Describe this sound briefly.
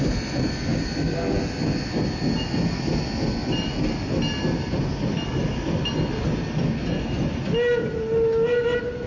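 Small steam locomotive running.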